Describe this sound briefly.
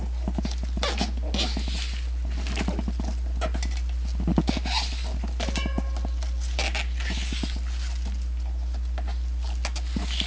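Handlebar tape being stretched and wound around a road bike's drop bar by hand: irregular rustling and rubbing of the tape and hands.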